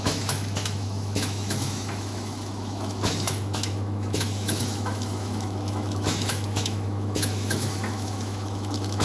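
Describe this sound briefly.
Automatic vertical tea-pouch packing machine running.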